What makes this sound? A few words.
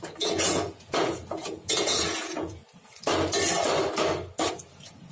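spoon and pot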